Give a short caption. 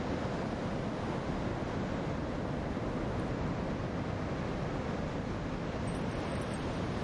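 Steady roar of ocean surf breaking on a sandy beach, mixed with wind buffeting the microphone.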